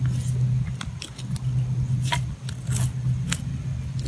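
A knife cutting and scraping into the skin and scales of a largemouth bass behind its head: irregular short crackling clicks and scrapes. A steady low hum runs underneath.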